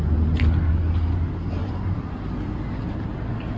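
Low, steady rumble of a vehicle engine running, easing off about a second in, with a few faint ticks.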